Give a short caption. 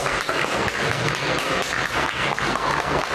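Spectators applauding: many separate hand claps overlapping in an irregular patter.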